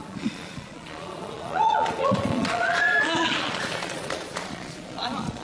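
Several people's voices calling out in a gymnasium, with long cries that rise and fall in pitch about one and a half seconds in, over light scattered clicks.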